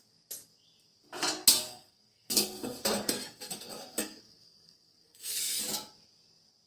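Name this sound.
serving ladle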